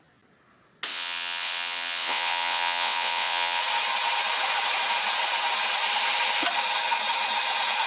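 Kingtex direct-drive cylinder-bed coverstitch sewing machine starting suddenly about a second in and then running steadily at high speed, a dense, hissy mechanical run with a faint steady tone in it.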